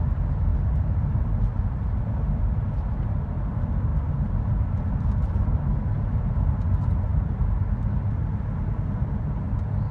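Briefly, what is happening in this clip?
Steady road and engine noise of a car driving, heard from inside its cabin: an even low hum of tyres and engine that holds constant throughout.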